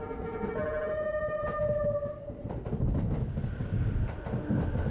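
Train horn sounding in long held notes that change pitch a few times, over the heavy low rumble of a train. The horn is loudest for the first two seconds or so and then gives way to the rumble and a fainter tone.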